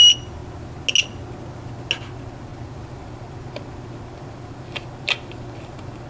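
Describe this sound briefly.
Buzzer of a homemade Operation game sounding a steady high-pitched beep each time the metal tweezers touch the aluminium-foil edge and close its 9-volt series circuit.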